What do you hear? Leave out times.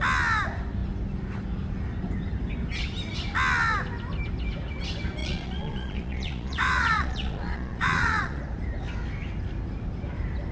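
A bird cawing.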